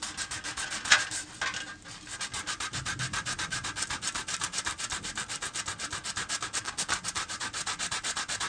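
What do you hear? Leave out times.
100-grit sandpaper rubbed by hand over a stainless steel sheet in quick back-and-forth strokes, a scratchy rasp that scuffs the surface ready for soldering.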